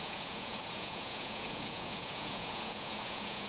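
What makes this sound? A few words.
rain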